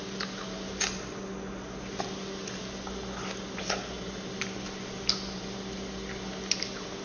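A child biting and chewing corn on the cob, heard as scattered short wet smacks and clicks of the mouth, the loudest about half a second in, over a steady low hum.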